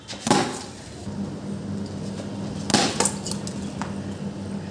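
Wooden cricket bat striking a ball tied on a rope: two sharp cracks about two and a half seconds apart, the first about half a second in, with a few lighter clicks after the second.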